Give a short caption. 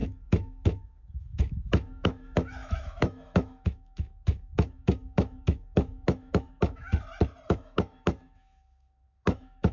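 Cleaver chopping raw meat on a thick wooden log chopping block.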